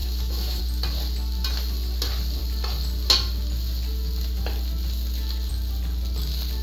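Metal spatula stirring and scraping fried rice around a wok as it sizzles. It makes a scrape or clink every half second to second, with one sharper clank about halfway through, over a steady low hum.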